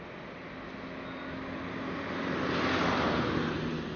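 A road vehicle driving past, its tyre and engine noise swelling to a peak about three seconds in and then fading, over a steady low engine hum.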